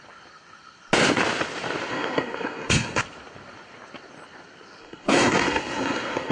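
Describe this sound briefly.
Seven-tube consumer fireworks cake (Red Apple Se7en) firing its shells one after another.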